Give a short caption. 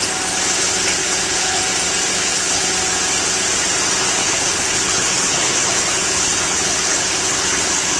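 GMC Yukon's 5.3-litre V8 idling steadily, running on its remote start.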